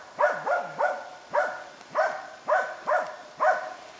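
Dog barking over and over in a steady rhythm, about two barks a second, baying at a moose.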